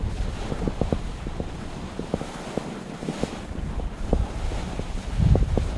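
Skis sliding and scraping over snow with a steady rushing hiss, dotted with sharp irregular clicks and clatter, while wind buffets the microphone with a low rumble that grows stronger near the end.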